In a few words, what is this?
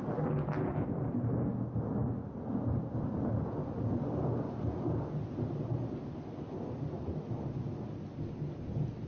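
thunder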